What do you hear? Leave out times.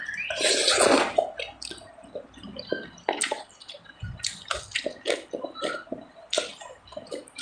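Close-miked eating of spicy rice-noodle salad (tam sua with khanom jeen) by hand: wet chewing with many quick smacks and clicks of the mouth.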